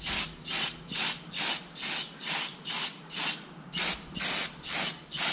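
Aerosol brake and parts cleaner hissing in short spurts, about two a second, sprayed onto the shoes and backing plate of a rear drum brake to wash out brake dust.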